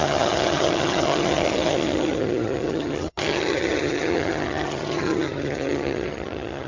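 NASCAR Cup Series stock cars' V8 engines at speed, passing in a pack, each engine note falling in pitch as the cars go by. The sound drops out for an instant a little over three seconds in, then the engines of more passing cars follow.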